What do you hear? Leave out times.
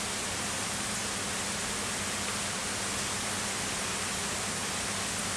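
Heavy summer rain falling steadily, an even hiss of countless drops with no break.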